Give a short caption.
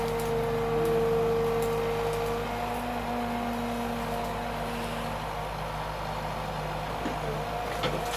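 Wheeled forestry harvester with its engine running steadily while the boom works.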